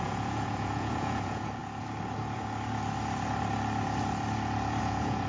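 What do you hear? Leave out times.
Ferrari 360 Challenge Stradale's 3.6-litre V8 idling steadily.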